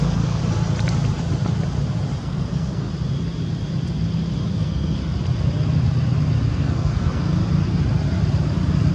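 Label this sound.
background noise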